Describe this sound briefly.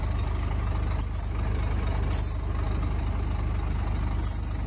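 Heavy truck's diesel engine idling steadily close by, a deep, even rumble.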